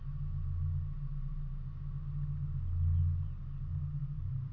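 Boat's outboard motor running steadily at trolling speed, a low even rumble that swells and eases slightly.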